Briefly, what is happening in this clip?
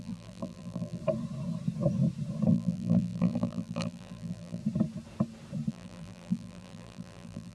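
Outdoor ambience: a low rumble with many irregular sharp clicks and crackles.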